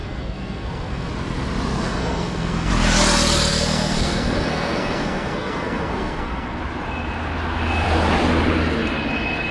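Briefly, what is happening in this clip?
Motor vehicles passing on a road, one after another several times, each swelling and fading with engine hum and tyre hiss over a steady road rumble.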